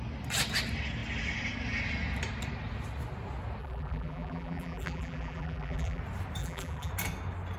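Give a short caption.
Hand work on a steel U-bolt bracket: a few sharp metallic clicks and clinks as nuts are tightened and the bracket is slid into place, over a steady low rumble.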